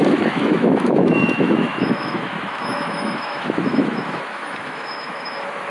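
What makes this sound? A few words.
wind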